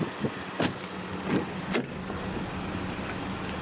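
Three short, sharp clicks, about a second in, at about one and a half seconds and just before two seconds, over a steady low hum.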